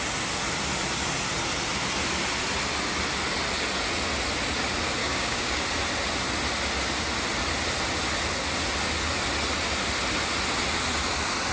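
Waterfall: water pouring over rock ledges into a pool, a steady rushing noise.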